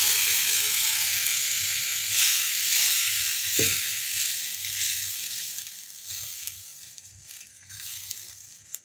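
Sizzling of a hot onion-tomato tadka as cooked moong and masoor dal is poured into it in a nonstick pan, dying down steadily over several seconds, while a wooden spatula stirs the mixture.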